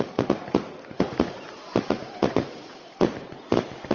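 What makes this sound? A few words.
clapping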